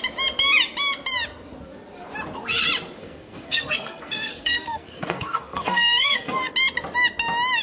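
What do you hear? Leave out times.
Costumed stilt performers making high-pitched, squeaky creature calls: runs of quick chirps with a wavering pitch, coming in several bursts with short gaps between them.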